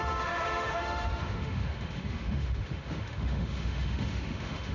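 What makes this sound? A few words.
train horn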